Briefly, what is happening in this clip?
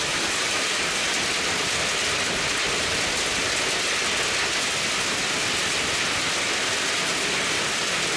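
Heavy rain falling steadily: a dense, even hiss with no breaks.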